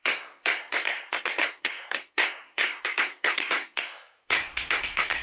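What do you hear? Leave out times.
Hand clapping in a quick rhythm.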